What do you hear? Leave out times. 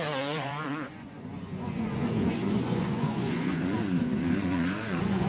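Several 250 cc dirt bike engines racing, revving up and down as the riders accelerate and shift, with overlapping engine notes.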